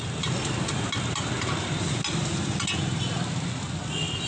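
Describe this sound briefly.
Metal spatula chopping and tapping on a flat iron griddle (tawa), mashing samosas.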